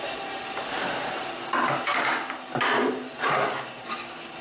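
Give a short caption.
Table saw running as a plywood block is pushed through the blade.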